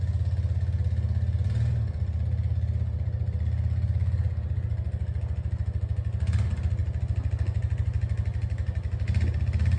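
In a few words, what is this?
ATV engine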